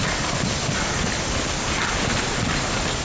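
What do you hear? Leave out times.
Hooves of a bay mare trotting on sand footing.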